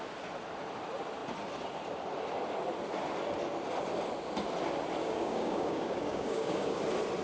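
Keihan 2600-series electric train pulling into the platform, its wheels and running gear rumbling on the rails and growing steadily louder as it comes in. A faint steady tone joins in over the last couple of seconds.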